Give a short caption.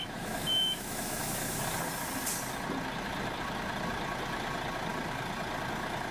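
Rittnerbahn electric railcar at a station platform.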